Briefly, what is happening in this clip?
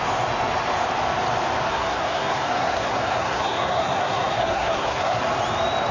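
Basketball arena crowd cheering steadily.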